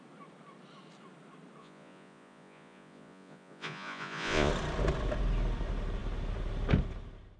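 1998 Porsche 911 Carrera (996) flat-six cranked by the starter and catching about four seconds in, then running loudly before fading out near the end. Faint, even ticking comes before the start, and a sharp click sounds just before the fade.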